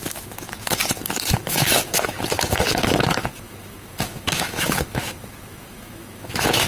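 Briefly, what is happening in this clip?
Crinkling and tearing of thin plastic and foil toy wrappers from Kinder Joy eggs, handled by fingers. It comes in dense bursts of crackle.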